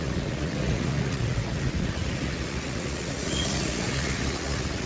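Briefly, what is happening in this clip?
Steady low rumble of a car driving slowly along a street, engine and tyre noise, with passing motorbikes.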